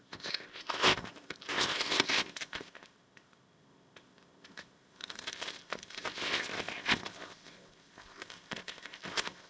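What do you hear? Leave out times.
Footsteps crunching and clattering over loose lava rock rubble, in irregular bunches of steps with two short pauses.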